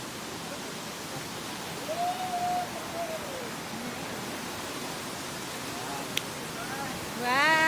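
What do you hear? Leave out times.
Steady rushing of a waterfall and stream, growing gradually louder, with people's voices calling out over it.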